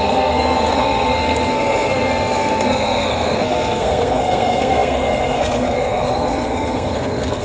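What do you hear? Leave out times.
O scale model freight train rolling past on three-rail track: a steady hum with a few faint clicks of wheels over the rails, slowly fading as the train moves away.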